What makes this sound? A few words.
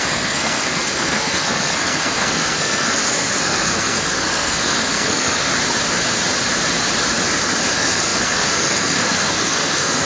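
creek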